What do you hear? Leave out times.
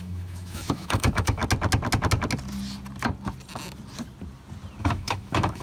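Clicks, knocks and rattles from hands working a Smart ForTwo's tailgate and its latch, with two sharp loud bangs.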